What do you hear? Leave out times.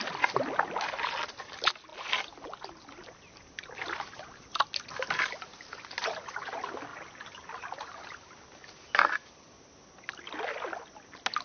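Kayak paddle strokes in creek water.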